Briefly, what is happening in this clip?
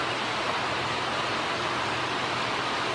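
Steady, even rushing noise, like heavy rain or running water.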